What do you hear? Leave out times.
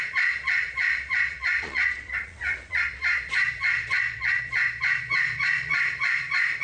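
Friction turkey call played as a hen assembly call: a long run of rapid, evenly spaced hen yelps.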